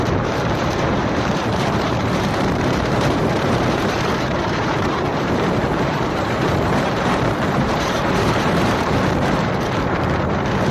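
Steady rush of wind on the microphone mixed with the road noise of a moving car.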